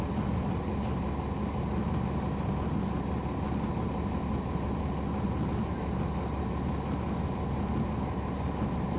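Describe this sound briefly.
Inside a 2011 NABI 416.15 (40-SFW) transit bus, heard from the rear seats: its Cummins ISL9 diesel engine running at a steady pace, with a steady whistle riding over the low drone.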